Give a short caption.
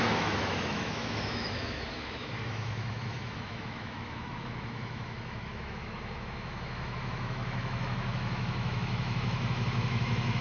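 Scania G440 tractor unit's turbocharged straight-six diesel idling steadily, heard from inside the cab.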